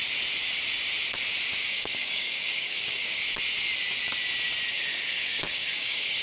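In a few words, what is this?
hiss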